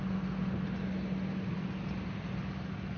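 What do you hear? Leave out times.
An engine running steadily at idle with a constant low hum.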